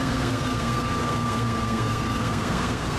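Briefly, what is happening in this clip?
Electric airport terminal tram running, heard from inside the car.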